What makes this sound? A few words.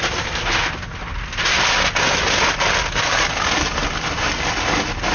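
packing paper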